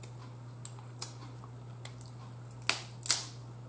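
A few short clicks and cracks of crab shell and a metal fork as crab meat is picked out by hand: two faint ones about a second in and two louder ones near the end, over a steady low electrical hum.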